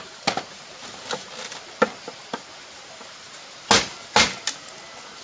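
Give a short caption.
Sharp chopping knocks of a hand tool striking bamboo, mostly in pairs.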